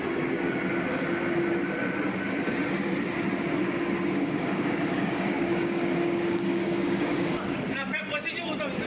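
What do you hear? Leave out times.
Vande Bharat electric multiple unit train rolling past along the platform as it arrives.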